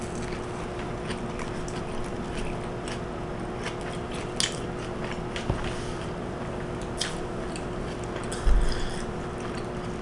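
Chewing a mouthful of Big Mac burger: scattered wet mouth clicks and smacks over a faint steady hum, with a low thump about nine seconds in.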